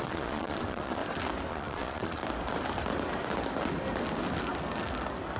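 Fireworks bursting in the sky: a dense, irregular string of sharp bangs and crackles.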